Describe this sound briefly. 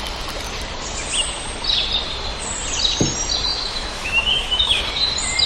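Kitchen handling sounds: a spatula scraping a glass bowl and a plastic piping bag crinkling as it is squeezed, with high bird chirps in the background.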